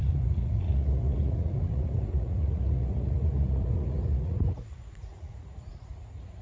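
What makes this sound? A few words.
rumble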